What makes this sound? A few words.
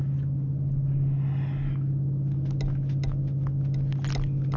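engine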